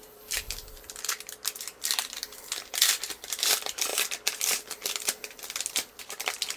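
Foil Pokémon TCG booster pack being torn open and crumpled by hand: a run of irregular crinkles and crackles starting about half a second in and stopping just before the end.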